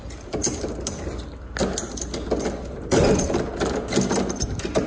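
A key being worked in a door's knob lock, with the steel knob turned: a run of metallic clicks and rattles from the key, lock and latch, loudest about three seconds in.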